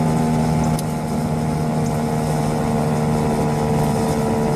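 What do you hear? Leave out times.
Federal Signal STH-10 outdoor warning siren sounding the steady alert signal: a loud, continuous multi-note wail whose pitch sags slowly downward.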